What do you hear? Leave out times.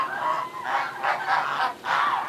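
Pigs grunting in a pen with short, scattered sounds.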